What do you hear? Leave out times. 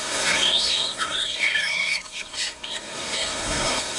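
Outdoor field recording: birds chirp over a steady hiss.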